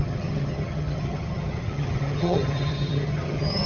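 A steady low hum, with a brief voice about two and a half seconds in and a faint high thin tone near the end.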